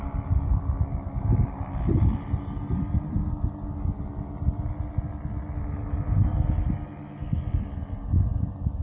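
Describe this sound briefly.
Small paramotor engine running at a steady low hum, under gusts of wind buffeting the microphone.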